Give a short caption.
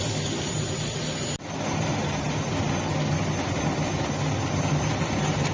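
Metal lathe running steadily, turning and facing the steel rod-end eye of an excavator's hydraulic cylinder: a steady machine hum with a thin high whine.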